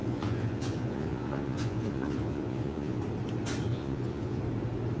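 Scattered light clicks and taps of a compression-gauge hose and its threaded fitting being handled among the engine parts, over a steady low hum.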